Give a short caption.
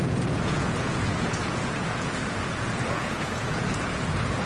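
Heavy rain falling steadily in an even hiss, with scattered sharper drop ticks.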